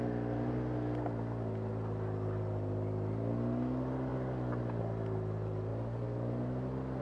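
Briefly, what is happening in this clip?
ATV engine working at low speed over rocky trail, its pitch rising and falling again and again as the throttle is worked.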